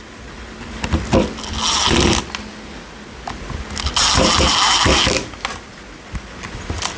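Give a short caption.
Cordless power tools being handled and set down on a worktable, with repeated knocks and clunks. Between them come several short stretches of a high, steady electric-motor whine that starts and stops.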